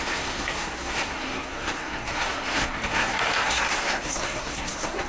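Close-up chewing and clicking mouth sounds of a man eating a burger, with the paper wrapper crinkling about two and a half to three and a half seconds in.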